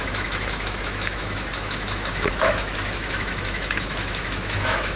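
Candle-heated put-put (pop-pop) steam boat running on water, a faint steady puttering. Two sharp clicks come about two and a half seconds in, and a few small knocks near the end.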